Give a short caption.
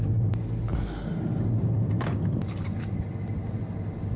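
An MPV's engine running, heard from inside the car: a steady low drone and rumble with a few faint clicks.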